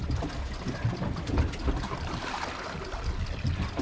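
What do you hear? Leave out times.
Wind buffeting the microphone and water sloshing against the hull of a boat at sea.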